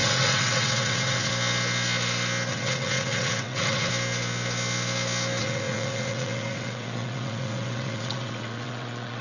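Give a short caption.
Microwave oven running with light bulbs inside: a steady electrical hum.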